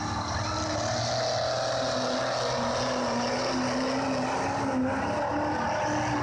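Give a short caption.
Lifted mud truck's engine running loud and steady as it drives through a deep mud hole.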